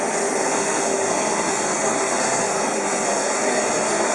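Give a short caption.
Airbus A380-861's Engine Alliance GP7270 turbofans running on the ground, a loud steady jet rush.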